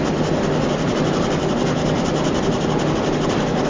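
Pencil scratching on drawing paper in a rapid, even run of short shading strokes.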